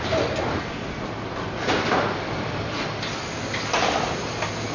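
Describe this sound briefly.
Car-factory assembly-line background noise heard from inside the car's cabin, with a few short clunks and rustles.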